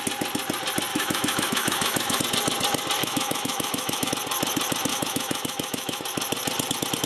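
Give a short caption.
1979 Briggs & Stratton 5 hp single-cylinder flathead engine running.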